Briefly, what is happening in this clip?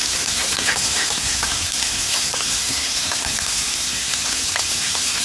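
Ice crackling in the trees during an ice storm: scattered sharp ticks and crackles over a steady light hiss, like rain.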